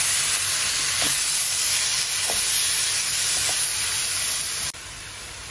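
Boiled pork pieces sizzling in spiced masala in a metal pot while being stirred with a wooden spatula, with a few light knocks of the spatula against the pot. About four and a half seconds in, the sizzle drops suddenly to a quieter level.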